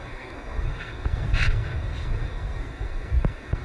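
Wind rumbling on the microphone over the sound of flowing river water around a kayak, with a short splash about one and a half seconds in and two light knocks near the end.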